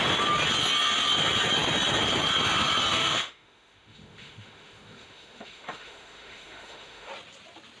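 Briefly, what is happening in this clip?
Cordless circular saw running at full speed and cutting plywood as it travels along the crosscut jig's rail.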